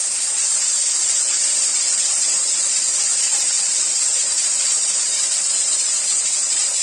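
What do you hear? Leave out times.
Liver and onions sizzling in a steel pot as a steady high hiss.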